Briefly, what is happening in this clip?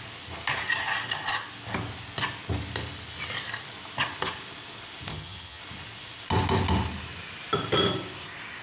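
Onions and raisins in a stainless steel pot being stirred to work in freshly added sugar, with irregular scrapes and knocks of the spoon against the pot.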